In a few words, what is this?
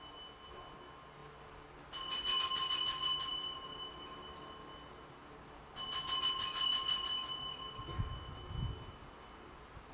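altar bell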